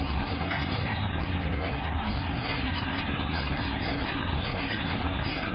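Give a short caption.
Steady low mechanical hum like an idling motor, with a faint high whine held throughout.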